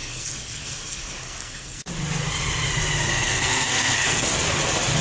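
Street traffic noise: a motor vehicle's engine hum swells after a sudden cut about two seconds in, over quieter lane ambience before it.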